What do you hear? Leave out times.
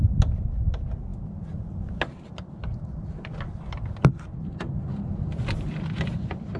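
Irregular metal clicks and clinks of a wrench and hand working on a lead-acid battery terminal and cable.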